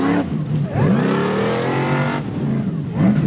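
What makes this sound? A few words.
buggy engine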